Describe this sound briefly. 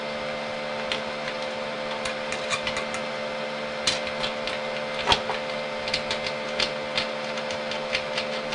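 Irregular clicks and knocks of wooden boards and hand tools as a wooden mould frame is worked loose from cured silicone.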